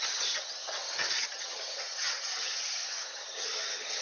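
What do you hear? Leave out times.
Tamiya Mini 4WD cars running along a plastic track: a steady, dense buzz from their small electric motors and gears, with frequent sharp clacks as the cars' rollers and bodies strike the lane walls.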